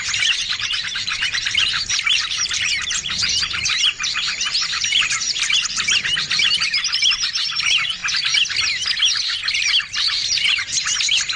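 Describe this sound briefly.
A loud, dense chorus of many small songbirds chirping and trilling at once without a break: a bird-trapping lure recording ('suara pikat') of a noisy mixed flock, played to draw wild birds in.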